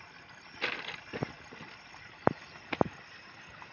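Water glugging out of a plastic bottle into the fill hole of a submersible pump motor, filling the motor with water before it is installed. There are several short, sharp glugs, the loudest about two and a half and three seconds in.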